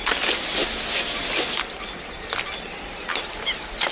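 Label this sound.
hedgehog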